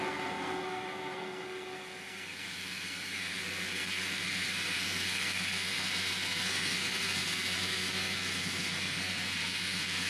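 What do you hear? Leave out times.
Vredo VT3306 self-propelled slurry applicator with its 20500Z tank semi-trailer and arable-land injector, working as it injects slurry. The engine and several steady whining tones grow louder as it approaches and passes.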